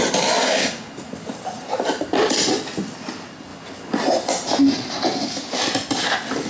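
Packing tape on a cardboard shipping box being slit and torn open with a pen, then the cardboard flaps scraping and rustling as they are pulled open. A long tearing rasp near the start, then shorter scrapes and rustles.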